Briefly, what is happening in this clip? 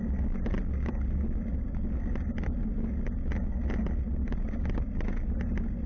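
Steady, loud rumble of road vibration picked up by an action camera mounted on the back of a moving bicycle, with frequent small clicks and rattles from the bike and mount.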